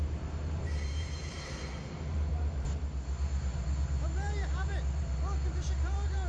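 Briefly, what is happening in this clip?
Steady loud low rumble of a train standing at a station platform, with people's voices in the background.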